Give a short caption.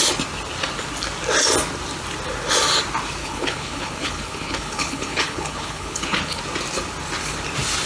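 A man eating bulalo beef and rice by hand: quiet chewing and small mouth clicks.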